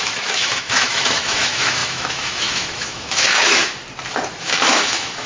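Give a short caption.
Bubble wrap being handled and pulled off a long wrapped part: steady crinkling and rustling of plastic, with sharper, louder crackles every so often.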